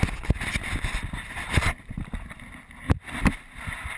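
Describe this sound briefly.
Action camera being handled and repositioned on its mount: a string of loud, irregular bumps and rubbing against the camera.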